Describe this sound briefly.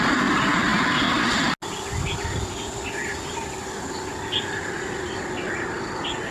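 A car driving past and away.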